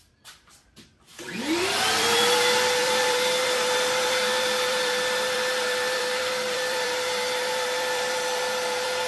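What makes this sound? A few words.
vacuum cleaner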